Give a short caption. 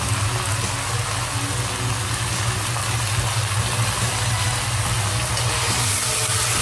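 Onions and whole spices sizzling in hot olive oil in a pot as seasoned raw chicken pieces go in, a steady frying hiss over a low hum.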